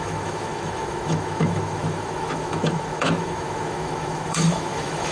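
A few sharp clicks and knocks, the loudest about two and a half and four seconds in, over a faint steady hum.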